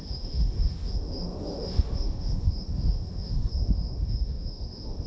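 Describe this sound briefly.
Insects chirping in a steady, fast-pulsing high trill, over a loud low rumble.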